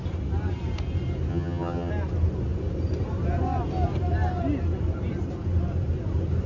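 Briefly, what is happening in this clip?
Busy street ambience.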